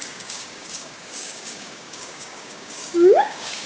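Miniature poodle puppy giving one short whine that rises in pitch, about three seconds in, after a quiet stretch.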